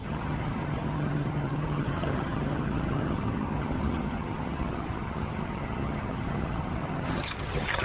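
Steady outdoor rushing noise, an even hiss with a faint low hum through the first half.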